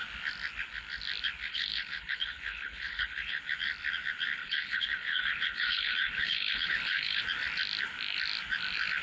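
A chorus of frogs calling together: dense, rapid pulsing calls that grow somewhat louder about halfway through.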